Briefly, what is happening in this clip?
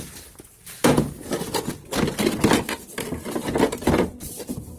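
Hard plastic clacks and knocks as the front grille of a Whirlpool Whispure 510 air purifier is fitted and pressed onto its housing.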